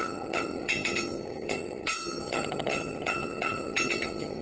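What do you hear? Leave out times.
Blacksmith's hand hammer striking hot iron on an anvil, forging a fire poker.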